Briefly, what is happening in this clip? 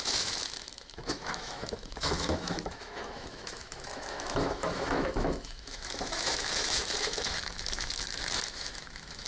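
Packaging crinkling and rustling as a CPU liquid cooler is unpacked by hand.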